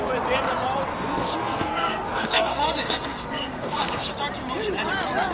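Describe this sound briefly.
Indistinct talk and chatter of several people, with a few light knocks mixed in.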